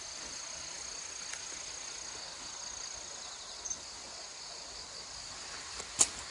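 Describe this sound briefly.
Insects singing in the grass.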